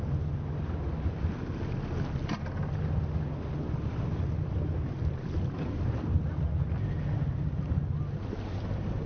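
Steady low engine rumble of amphibious assault vehicles swimming through the sea, with water washing and splashing and wind buffeting the microphone. There is a sharp click about two and a half seconds in.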